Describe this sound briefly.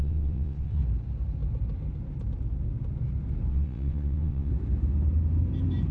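Steady low rumble of a car driving through town traffic, heard from inside the cabin, with a few short horn toots from the traffic around it.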